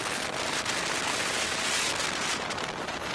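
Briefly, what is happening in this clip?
125cc two-stroke TaG kart engine heard from the driver's seat under racing load, its pitch rising and falling as the throttle is worked through the corners, over a loud rushing noise of wind on the onboard microphone.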